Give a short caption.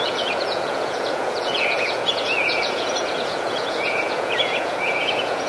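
Many small birds chirping over a steady rushing background.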